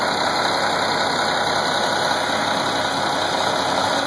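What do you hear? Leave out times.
Silage dump truck's diesel engine idling steadily.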